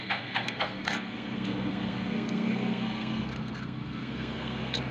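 Electric arc from a carbon rod soldering a starter motor's carbon-brush lead: sharp crackling for about the first second, then a steady buzzing hum with a hiss while the joint glows.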